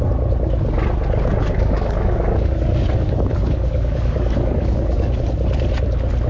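Fishing boat's engine running steadily at idle, a constant low rumble, with light scattered ticks on top.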